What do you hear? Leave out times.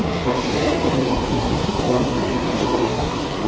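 Ocean surf washing steadily onto the beach, with wind on the microphone.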